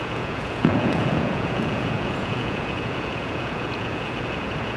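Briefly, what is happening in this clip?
Baseballs smacking into a catcher's gear as he blocks them on his knees.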